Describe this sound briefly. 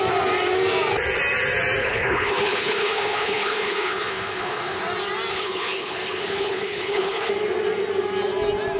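Several Formula 500 winged sprint cars' engines running hard together around a dirt speedway as a steady high engine drone.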